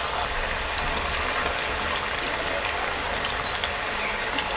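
Potato sticks deep-frying in hot oil: a steady bubbling sizzle with a few light crackles about three seconds in. This is the first, lighter fry of French fries before they are double-fried.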